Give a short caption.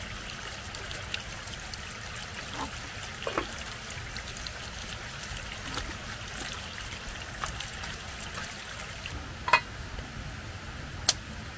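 Water trickling steadily, with scattered small clicks and knocks throughout.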